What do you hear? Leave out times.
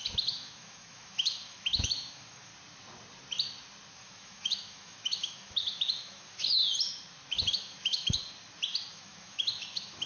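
European goldfinch chirping: quick clusters of short, bright twittering notes.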